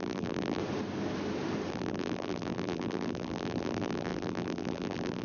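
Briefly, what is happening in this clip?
Boat engine running steadily with a constant low hum, under a rush of wind and water.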